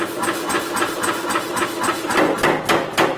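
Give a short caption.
Power hammer striking a top tool into red-hot steel bar on a V-jaw tong jig.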